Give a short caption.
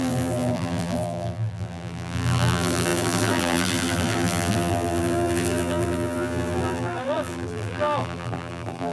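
Rally cars driven hard on a gravel special stage: engines held at high revs, the pitch falling and climbing again at several gear changes and lifts, with gravel noise from the tyres underneath.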